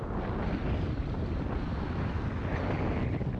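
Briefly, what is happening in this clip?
Wind buffeting the microphone of a skier's action camera at speed, a loud steady rumble, with the hiss of skis sliding over packed snow rising and falling.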